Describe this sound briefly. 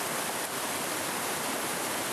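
Rushing water of a mountain waterfall cascading over boulders.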